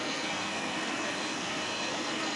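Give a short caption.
Jet engines of a taxiing Airbus A330-200 at idle thrust: a steady rushing whine with several steady high tones.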